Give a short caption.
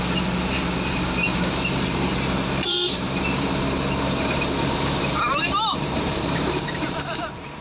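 Steady engine drone and road noise of a moving vehicle heard from inside the cab.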